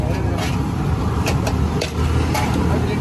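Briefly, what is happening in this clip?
Irregular sharp clinks and scrapes of a steel spoon against steel pots and bowls as chickpea curry is ladled out, over a steady rumble of street traffic and nearby voices.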